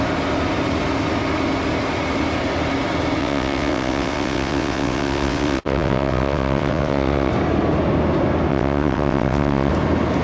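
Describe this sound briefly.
LeeBoy 8500 asphalt paver's diesel engine running steadily under load, a continuous loud drone.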